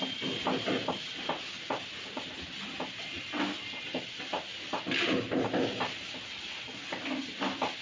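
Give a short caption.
Irregular light clicks and scrapes of a hand screwdriver working the screw of a steel chimney mounting bracket.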